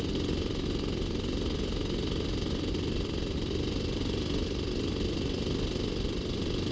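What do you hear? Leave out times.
Loud steady drone of a paraglider flying low and fast over a field, heavy in the low end.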